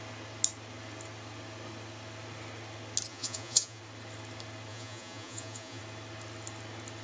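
Small sharp clicks and taps of a fidget spinner's caps and tiny bearing being handled and fitted back together, a few scattered clicks with pauses between them. A steady low hum runs underneath.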